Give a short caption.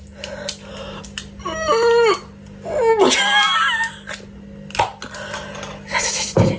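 A woman's voice in short bursts of vocalising and laughter, with a couple of sharp knocks later on and a low steady hum underneath.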